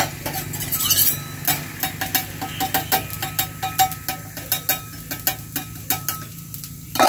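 Metal spatula clinking and scraping against a round crepe griddle as a crepe cooks: a string of light, irregular clinks, with one louder clatter near the end.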